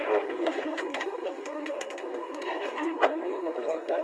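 JCB 3DX backhoe loader digging into earth with its rear bucket: its diesel engine runs steadily under hydraulic load, thinned of its low rumble, with scattered sharp clicks of soil and stones.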